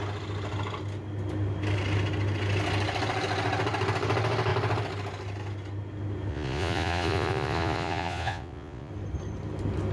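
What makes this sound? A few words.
hammer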